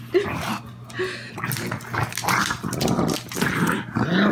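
Two pugs play-fighting over a plush toy, making short, irregular dog noises.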